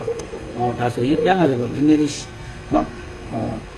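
A man speaking: ongoing narration with no other clear sound.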